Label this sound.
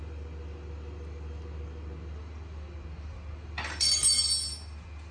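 spoon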